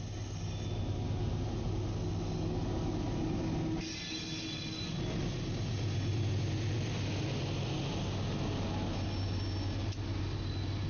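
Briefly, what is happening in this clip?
Diesel freight locomotives working hard up a grade, their engine drone growing louder as the train approaches.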